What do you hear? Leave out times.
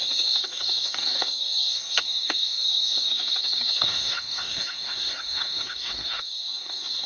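Night-time tropical rainforest insect chorus: a steady, high-pitched drone.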